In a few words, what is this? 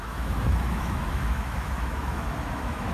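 train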